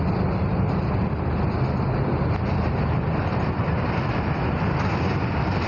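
Pakistan Railways diesel-electric locomotive hauling a passenger train as it approaches, its engine running as a loud, steady, deep drone.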